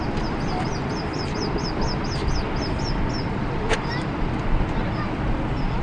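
Wind buffeting the microphone as a steady low rumble, with a rapid run of small high chirps during the first few seconds and a few sharp clicks later on.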